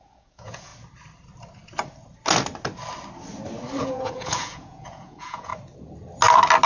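Clicks and knocks of small hard parts and tools being handled: one sharp knock about two and a half seconds in, a soft rustle, then a quick cluster of loud clicks near the end.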